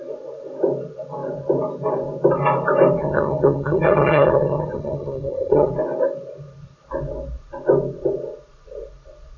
Concrete Structure, Council Bluff Dam, Missouri, USA - Concrete Structure
Concrete structure fitted with metal doors on the non-reservoir side of the dam. Contact mic attached to metal tube on door surrounding padlock.
Missouri, United States of America